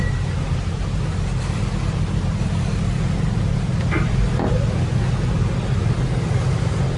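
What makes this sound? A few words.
clink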